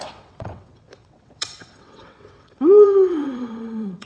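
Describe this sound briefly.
Biting and chewing raw lemon wedges: short, irregular mouth sounds one after another.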